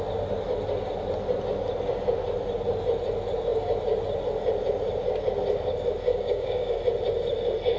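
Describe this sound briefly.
G-scale LGB model train rolling past: the steady hum of the locomotive's electric motor and the rumble and rattle of freight wagon wheels on the track.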